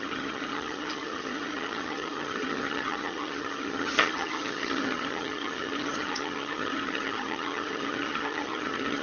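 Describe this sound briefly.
Electric potter's wheel running with a steady motor hum while wet clay is shaped on it.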